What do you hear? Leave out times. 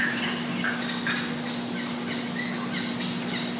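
A flock of aquatic birds calling over one another: many short, overlapping calls and squawks, with a steady low hum underneath.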